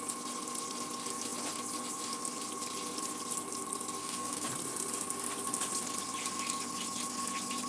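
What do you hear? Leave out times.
Flood coolant splashing onto a steel workpiece spinning in a lathe chuck, with the lathe running under it in a steady whine; the coolant is cooling the part, which has got hot from machining.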